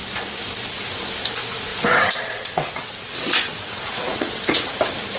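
Bacon frying in a cast-iron skillet: a steady sizzling hiss with scattered sharp pops, a few of them louder, the loudest about three and a half seconds in.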